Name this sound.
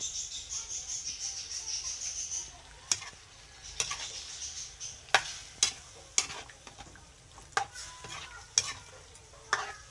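cooking pan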